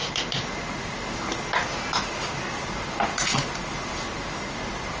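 Short, sharp clicks and taps of a brush and a plastic eyeshadow palette being handled: three quick clicks at the start, two more about two seconds in, and a quick cluster a little past three seconds.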